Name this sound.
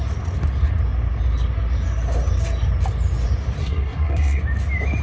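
songbird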